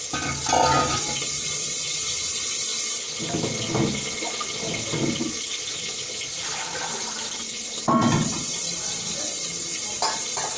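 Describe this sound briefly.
Kitchen tap running steadily, with several short clinks and clatters of metal pots and utensils.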